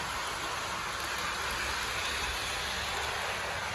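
Lionel Gingerbread Junction O-gauge toy train running on its oval track, a steady whirring rumble of motor and wheels on the rails.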